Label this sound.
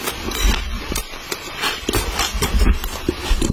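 shaved ice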